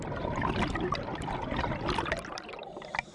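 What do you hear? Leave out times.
A scuba diver breathing through an open-circuit regulator underwater: short hissing inhalations alternate with long, loud bubbling exhalations, about five breaths.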